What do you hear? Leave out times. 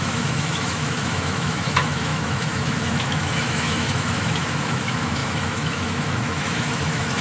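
Marinated chicken pieces sizzling steadily in hot oil in a frying pan, with a few light clicks of metal tongs as more pieces are laid in.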